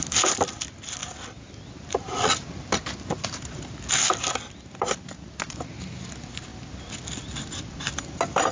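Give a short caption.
Kitchen knife chopping a green bell pepper on a wooden cutting board.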